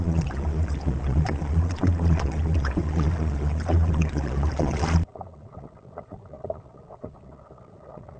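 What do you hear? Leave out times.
Kayak moving over the sea, with wind buffeting the microphone and water splashing and crackling against the hull.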